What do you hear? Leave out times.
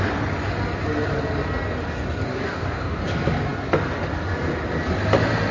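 Steady background hum and rumble of a car-repair workshop hall, with a few faint knocks.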